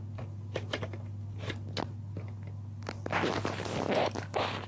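Light clicks and small knocks of diecast toy trucks being handled, with one sharper click a little over one and a half seconds in, then a couple of seconds of soft rustling, over a steady low hum.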